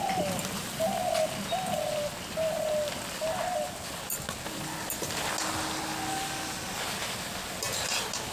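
A bird calling in a run of short cooing notes over the first four seconds, then a few sharp clicks and taps of the wicker basket and a spatula against the steel kadai as shredded cabbage goes in.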